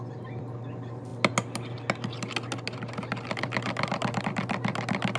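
Rapid, irregular typing on a computer keyboard, starting about a second in, over a steady low hum.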